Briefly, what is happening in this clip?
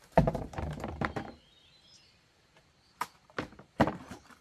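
Scattered knife chops and knocks from cabbages being cut and handled, with birds chirping in the background.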